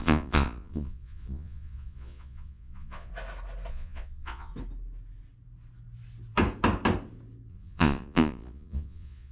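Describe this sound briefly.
Hammer driving nails into wooden floor blocking between joists.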